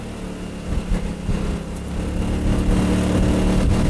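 Honda Helix scooter's single-cylinder engine running on the move, with wind rumbling on the microphone. The engine note grows a little louder after about three seconds.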